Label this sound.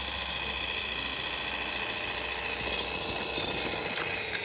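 RC tractor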